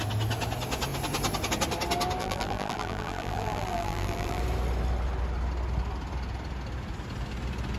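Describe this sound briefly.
Engines of historic road vehicles running, loudness rising and falling as several pass one after another.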